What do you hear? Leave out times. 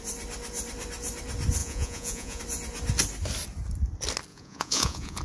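Footsteps crunching on gravel and the clunk of a car door.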